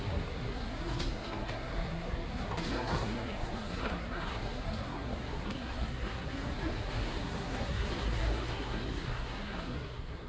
Traffic Sound, A variety of small restaurants, Walking along beside the Traditional Market
Taipei City, Taiwan